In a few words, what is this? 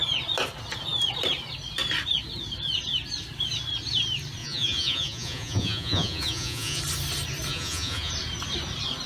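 chick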